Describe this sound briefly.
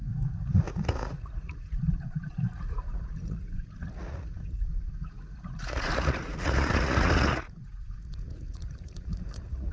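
Muffled water sounds picked up by a camera held underwater while swimming: a low, uneven sloshing and gurgling.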